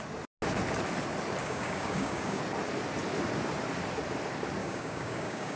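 Steady rushing outdoor background noise with no distinct source, broken by one sharp click just after the start and a brief dropout where the audio cuts out for a moment under half a second in.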